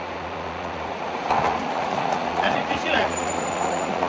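A car engine idling steadily with a low hum, under a constant background hiss, with faint voices about halfway through.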